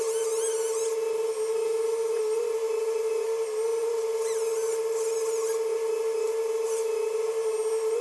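A steady high-pitched whine holding one pitch throughout, with faint warbling high squeaks coming and going three times.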